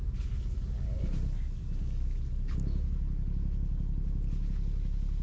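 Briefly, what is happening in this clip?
Fishing trawler's diesel engine running steadily with a low rumble, a few faint knocks over it.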